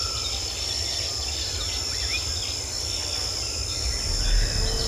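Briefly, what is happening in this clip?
Forest ambience.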